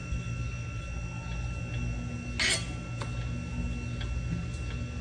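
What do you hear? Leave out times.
Small kitchen handling sounds of a knife and fingers working tangerine segments on a wooden cutting board, over a steady low hum.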